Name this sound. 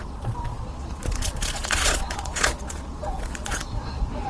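card pack wrapper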